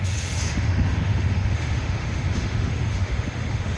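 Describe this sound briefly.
Electric train with a Hector Rail locomotive standing at the platform during a brake test.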